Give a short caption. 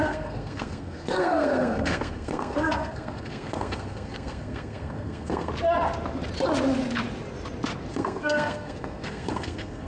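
Tennis rally on a clay court.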